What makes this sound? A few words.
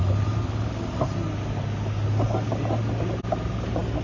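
engine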